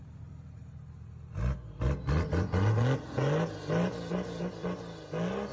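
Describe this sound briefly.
A four-wheel-drive's engine heard at its exhaust tip: it idles steadily.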